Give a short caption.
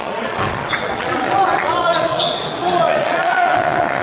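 Live basketball game on a hardwood gym floor: the ball bouncing, and players calling out and chattering throughout, echoing in the hall.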